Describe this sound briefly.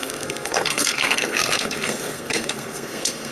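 Small screw hardware being handled and fitted by hand.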